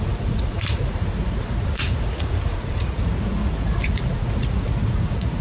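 Plastic pieces of a stick-and-connector building toy clicking as they are snapped and pressed together by hand: a few scattered light clicks, the sharpest about two seconds in.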